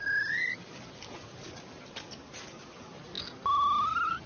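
Newborn monkey giving two high-pitched rising squeals, a short one near the start and a longer one about three and a half seconds in, with faint clicks and rustles between.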